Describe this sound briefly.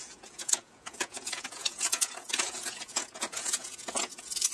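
Crisp, dry baked Napoleon cake pastry layers crackling and crunching as they are crushed into crumbs with a wooden rolling pin.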